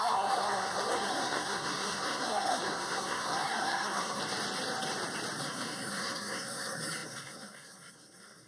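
Applause from a room of people celebrating the capsule's splashdown, with a few faint cheers at the start. It dies away over the last two seconds.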